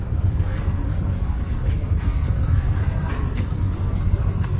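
A steady, high-pitched insect drone over a loud, steady low rumble.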